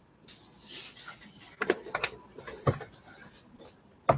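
Scratchy strokes of a paintbrush on watercolour paper as grass is painted in, with a few sharp knocks in the second half, the loudest near the end.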